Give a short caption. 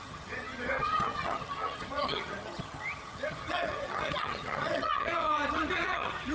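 Footballers shouting and calling to one another during a practice game.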